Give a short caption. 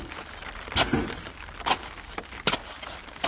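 Irregular crinkling and crackling with many scattered sharp clicks and knocks, denser in places.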